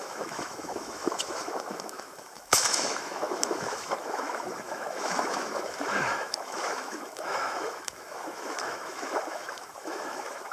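Wind and rain on the microphone, with the swishing and splashing of wading through flooded marsh reeds and shallow water. A single sharp bang about two and a half seconds in.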